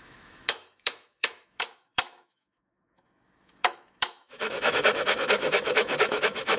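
A hammer striking a chisel into a plywood sheet: five sharp blows about a third of a second apart, a short pause, then two more. From about four and a half seconds in, a handsaw cuts the plywood with rapid rasping strokes.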